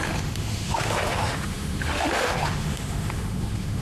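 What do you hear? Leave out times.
Small waves on Lake Michigan lapping at a pebbly shore.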